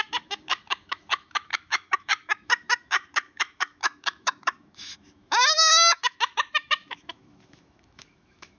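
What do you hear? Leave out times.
Moluccan cockatoo calling.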